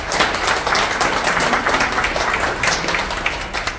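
Crowd of students and visitors clapping in applause, dense and continuous, fading near the end.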